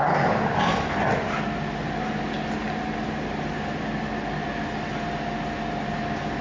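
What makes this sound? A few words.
dog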